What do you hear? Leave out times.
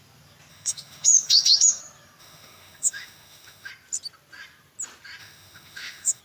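Male scarlet-headed flowerpecker (kemade) in breeding condition, calling.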